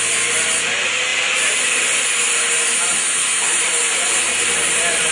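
Steady hiss with a faint steady hum beneath it, unchanging in level.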